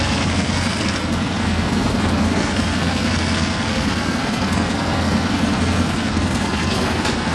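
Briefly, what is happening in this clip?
Engine of a small Brookville industrial locomotive running steadily with a low hum.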